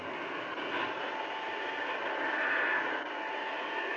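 An electric floor-cleaning machine running steadily: a constant motor noise with a thin steady whine.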